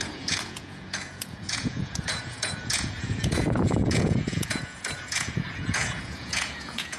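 Irregular sharp claps and taps from small children clapping, with a muffled low rumble about three and a half seconds in.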